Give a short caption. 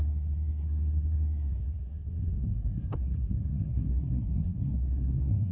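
Steady low rumble of a boat under way on a river.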